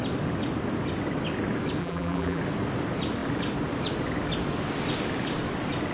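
A small bird chirping over and over in short, high notes above a steady low outdoor rumble.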